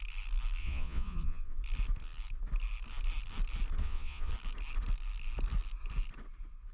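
Penn Squall baitcasting reel being cranked, a steady mechanical whir of its gears that stops briefly a few times between turns, over a low steady rumble.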